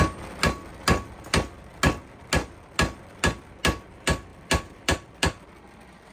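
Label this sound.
torch and hammer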